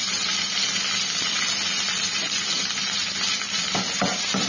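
Sliced shallots, curry leaves and green chillies sizzling steadily in hot oil in a kadai. Near the end a spatula knocks and scrapes against the pan a few times as the mixture is stirred.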